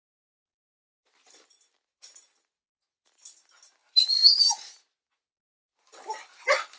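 Small long-haired dog making short, high whines and yips while chasing a laser dot, with a loud high-pitched burst about four seconds in and a quick run of short yips near the end.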